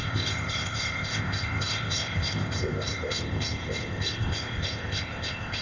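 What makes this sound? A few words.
diesel locomotive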